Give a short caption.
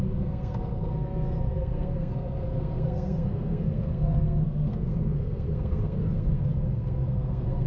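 Volvo L60H wheel loader running steadily under load while its V-plow pushes through snow drifts.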